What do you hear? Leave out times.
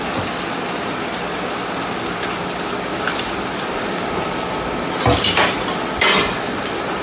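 A metal baking sheet being taken out of the oven and set down on a glass stovetop.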